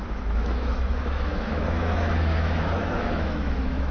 On an observation platform at an artificial lake build by the local electricity company with a quite disappointing view. The sound stepping down the first metal construction followed by the stone steps. all covered by the sound of two bus that enter the downhill tourist parking place.
Niklosbierg, Aussichtsplattform
Auf einer Aussichtsplattform mit einer ziemlich enttäuschenden Aussicht bei einem künstlichen See, der von der einheimischen Stromgesellschaft gebaut wurde. Das Geräusch vom Hinuntergehen auf der Metallkonstruktion gefolgt von den Steinstufen. Alles eingehüllt von dem Geräusch zweier Busse, die auf den tiefer gelegenen Touristenparkplatz fahren.
Niklosbierg, plateforme d'observation
Sur une plateforme au bord d’un lac artificiel construit par la compagnie locale d’électricité avec un panorama plutôt décevant.
Luxembourg